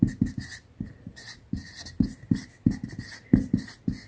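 Whiteboard marker writing on a whiteboard: a quick, irregular run of short pen strokes as letters are drawn.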